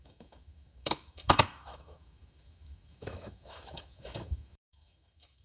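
Camping gear being handled in an SUV's rear cargo area: scattered knocks and clunks. The loudest are a pair about a second in, followed by a cluster of rattling knocks, then the sound stops abruptly about four and a half seconds in.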